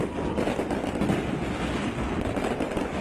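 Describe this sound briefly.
Fireworks barrage: a dense, continuous crackle and popping of many bursts overlapping with no break.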